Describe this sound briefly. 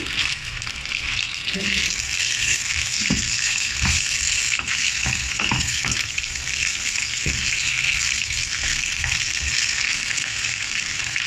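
Chicken pieces and chopped vegetables sizzling steadily in a hot wok while being stirred with a wooden spoon, with occasional soft knocks as the spoon moves through the pan.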